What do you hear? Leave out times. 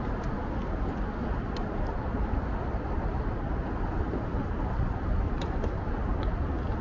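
Steady city traffic noise with low road rumble, and a few faint light clicks scattered through it.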